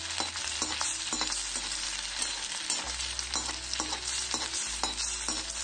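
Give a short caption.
Oil sizzling with frequent pops as a piece of carrot-and-potato dhokla shallow-fries on medium heat, with clicks of a metal spatula moving it in the pan.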